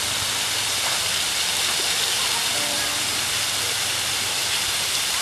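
Steady hissing rush of a large pond fountain's spray falling back onto the water.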